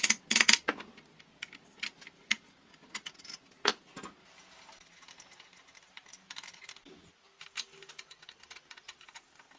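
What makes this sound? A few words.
angle grinder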